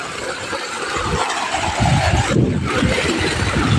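Wind buffeting the phone's microphone: an uneven low rumble in gusts under a broad hiss.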